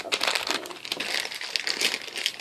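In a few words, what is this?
packaging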